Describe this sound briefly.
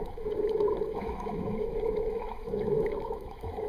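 Muffled underwater sound of water gurgling.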